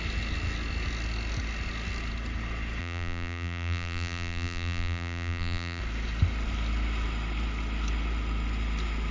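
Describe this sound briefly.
Small Yamaha outboard motor running steadily, with the boat's wake rushing past the hull.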